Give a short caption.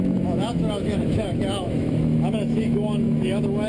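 Suzuki DF300 V6 four-stroke outboard running under way, heard from inside the boat's hardtop cabin.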